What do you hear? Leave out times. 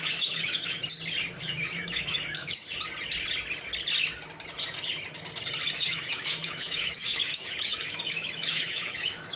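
A flock of budgerigars chirping and chattering without a break, many birds calling at once.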